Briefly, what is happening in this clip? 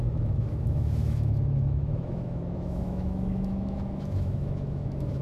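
Car engine and road noise heard from inside the cabin: a steady low drone.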